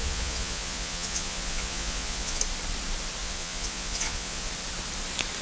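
A few faint, scattered clicks of a computer mouse and keyboard over a low steady hum.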